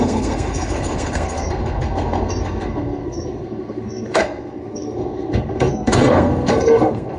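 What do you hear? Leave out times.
Electrolux Top8 top-loading washing machine winding down: a low hum fades slowly.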